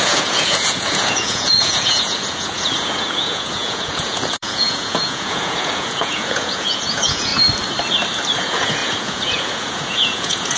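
Outdoor ambience of small birds chirping repeatedly in short, quick calls, with a couple of light knocks.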